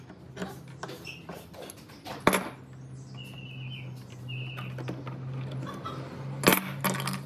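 Steel C-clamps clinking and knocking together as they are handled, with a few sharp metallic knocks, the loudest about two seconds in and near the end. A low steady hum sounds underneath through the middle.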